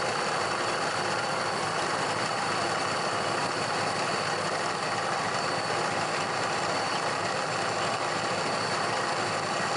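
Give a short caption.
Milling machine spindle running steadily at high speed while a small twist drill drills holes through a brass washer, with a steady high whine over a constant rushing noise.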